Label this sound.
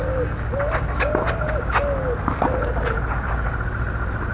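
dove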